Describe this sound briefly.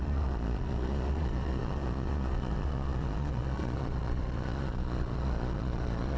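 Honda XRE300's single-cylinder four-stroke engine running steadily under way, with wind noise on the microphone.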